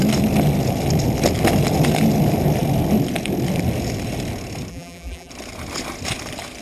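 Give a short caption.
Corratec mountain bike rolling down a dirt forest trail: tyres rumbling over dirt, leaves and roots, with the bike knocking and rattling over bumps.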